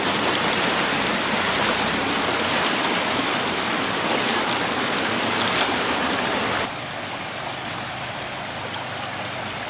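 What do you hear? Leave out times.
A shallow river running steadily over rocks, a constant rushing of water.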